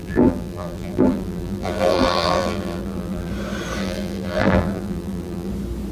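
Household knocks in a kitchen: a sharp knock under half a second in, another about a second in, and a third about four and a half seconds in, with a brief rush of noise about two seconds in.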